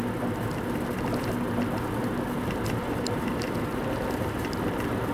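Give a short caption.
Car driving, heard inside the cabin: steady tyre and engine rumble.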